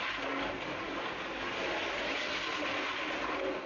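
Tap water running into a stainless-steel sink of water, with clams being rubbed together by hand in it.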